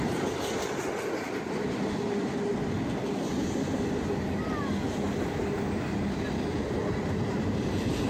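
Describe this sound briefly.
Empty BNSF freight train of double-stack container well cars rolling past at close range: a loud, steady rumble and rattle of wheels on rails.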